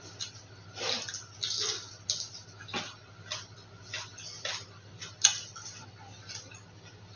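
Eating by hand: fingers mixing and scooping rice and dal on plates, with chewing and lip smacks, heard as irregular soft clicks and swishes. One sharper click comes about three-quarters of the way through.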